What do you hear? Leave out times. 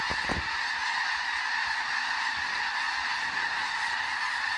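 Dense, continuous chorus of calls from a huge flock of snow geese flying overhead, thousands of birds calling at once.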